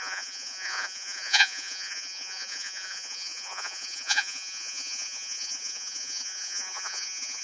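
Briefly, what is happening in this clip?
Reed-swamp ambience: a steady high insect chorus.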